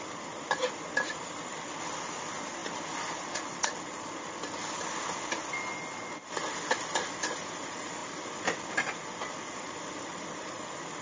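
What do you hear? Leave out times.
Minced chicken sizzling in a hot wok with a steady hiss, with a spatula scraping and knocking against the pan in short clusters.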